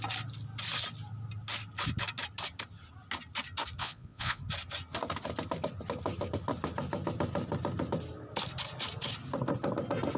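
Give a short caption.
Metal trowel scraping through wet gravel-concrete mix and working it into a steel paver mould.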